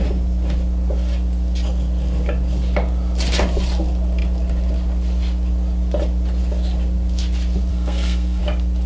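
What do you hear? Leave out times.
Small wooden end-grain blocks clacking and knocking against each other and against metal pipe clamps as they are pushed into place by hand, over a steady low hum.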